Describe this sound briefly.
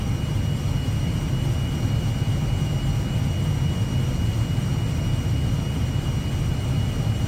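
Steady cockpit noise of an Airbus airliner on short final: a low rumble of airflow and jet engines at approach power, with a thin high whine held level above it.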